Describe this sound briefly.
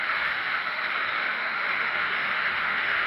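Small drone's propellers and motors whirring steadily and loudly, heard from the drone's own camera.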